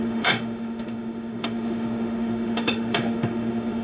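A metal knife clicking against a glass baking dish while cutting a piece of chocolate cake: one sharp click about half a second in, then a few fainter taps. A steady low hum runs underneath.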